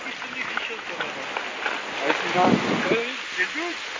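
Mostly speech: short bursts of people talking in French over a steady outdoor hiss.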